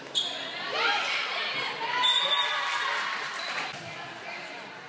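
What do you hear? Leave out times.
Volleyball being struck in an echoing gym: sharp slaps of hands on the ball.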